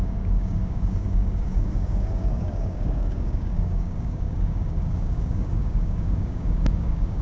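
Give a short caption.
Steady road noise inside a moving car's cabin: low engine and tyre rumble.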